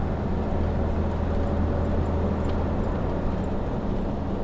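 Ford Cargo 2520 truck's diesel engine running steadily under way, heard from inside the cab as a constant low drone.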